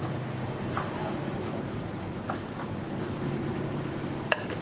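Restaurant kitchen ambience: a steady low hum with scattered light clicks and clinks, and one sharp knock near the end.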